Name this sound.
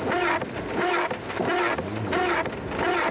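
windscreen wiper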